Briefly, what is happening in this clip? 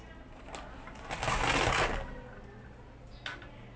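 A tape-wrapped cardboard parcel being opened: scissors cutting and scraping through packing tape.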